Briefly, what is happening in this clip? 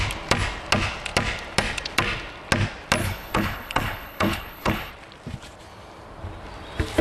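Hatchet blows on a cedar log, quick repeated sharp strikes.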